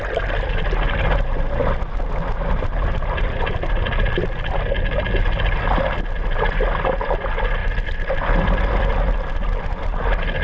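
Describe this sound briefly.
Water sloshing and splashing around a camera held just below the sea surface beside a fishing boat, muffled, with a steady low rumble underneath.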